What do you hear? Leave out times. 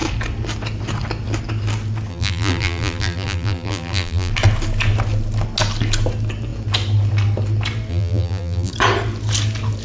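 Close-miked eating sounds: a person chewing egg omelette with many short wet mouth clicks and lip smacks, along with the omelette being torn by hand and light clinks on a steel plate. A steady low hum runs underneath.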